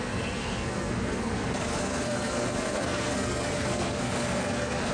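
Steady machine hum with hiss, stepping up abruptly louder and brighter about two seconds in.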